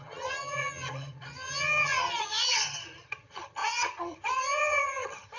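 Infant crying: a series of wails, each arching up and then down in pitch, with short catch-breath gaps between them. The longest cry comes about one and a half seconds in.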